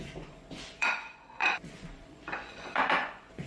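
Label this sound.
dishes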